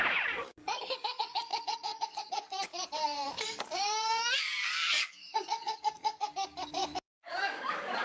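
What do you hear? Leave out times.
Loud laughter in rapid, repeated ha-ha bursts with short breaks.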